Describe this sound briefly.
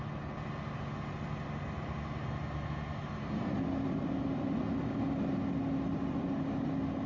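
Diesel engine of a 2007 Peterbilt 340 crane truck running steadily to power the crane.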